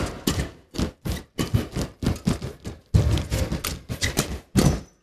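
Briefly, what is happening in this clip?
Badminton doubles rally: rackets strike the shuttlecock again and again in quick, irregular exchanges, over the background noise of an indoor arena.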